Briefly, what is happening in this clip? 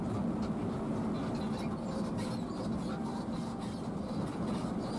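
Steady rumble inside a coach bus at highway speed: the diesel engine's drone mixed with road and tyre noise, with light rattles and clicks from the cabin.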